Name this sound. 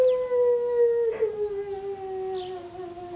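animal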